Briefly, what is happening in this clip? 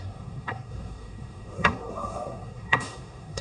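Kitchen knife knocking and tapping on a plastic cutting board while fish is sliced: a handful of sharp, separate clicks.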